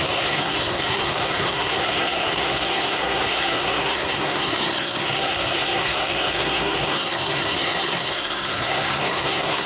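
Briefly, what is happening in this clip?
Hafco Metalmaster geared-head mill-drill running with an end mill plunging into the metal of a pulley, cutting a half-round key slot. The machine and cut make a steady, continuous cutting noise.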